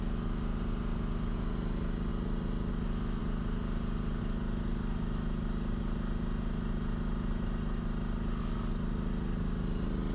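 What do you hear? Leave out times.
Small engine of a LUKAS hydraulic power unit running steadily and driving the pump for a hydraulic rescue cutter. Its note changes slightly several times as the cutter's control handle is worked and the blades open under hydraulic pressure.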